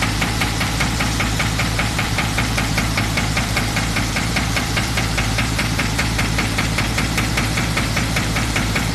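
Hydraulic breaker hammer on a CAT 307 excavator pounding concrete, a rapid, even stream of blows. The excavator's diesel engine runs underneath as a steady low drone.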